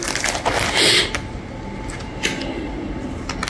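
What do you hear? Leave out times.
Panini FIFA 365 trading cards being slid into the clear plastic pockets of an album's binder pages.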